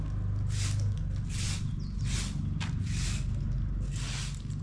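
Grass broom sweeping a brick-paved yard: a scratchy swish with each stroke, about one every three-quarters of a second, over a steady low hum.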